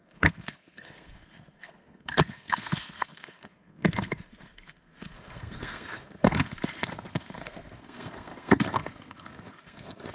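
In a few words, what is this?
firewood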